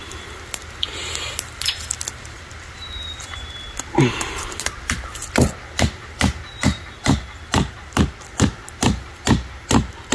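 A hatchet hammering a sap spile into a birch trunk. A few light taps about three and a half seconds in, then steady blows about two a second.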